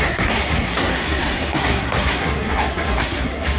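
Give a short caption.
Freight train of tank cars and hopper cars rolling past: steady rumble of the wheels with repeated clicks over the rail joints.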